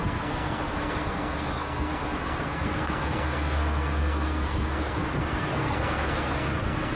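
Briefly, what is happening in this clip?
Outdoor street ambience heard from a moving bicycle: a steady wash of road traffic and wind noise on the microphone, with low rumbling swells several times.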